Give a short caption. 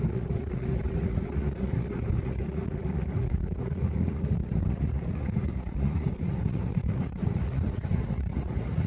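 A car driving, heard from inside the cabin.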